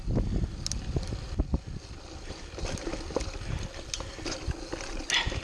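Mountain bike rolling over a dirt and rock trail: tyres rumbling on the ground, with frequent short clicks and knocks from the bike jolting over bumps, and wind rumbling on the microphone.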